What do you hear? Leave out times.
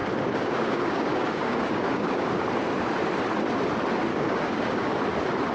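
Steady rushing and splashing of water along the hull of a sailboat under way.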